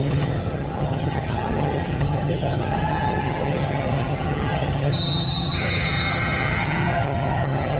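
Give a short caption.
Several basketballs bouncing on a hardwood gym floor during shoot-around, with voices echoing in the hall.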